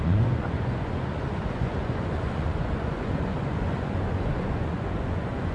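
Steady rushing noise of waves and surf, an even wash with a low rumble underneath and no distinct engine note.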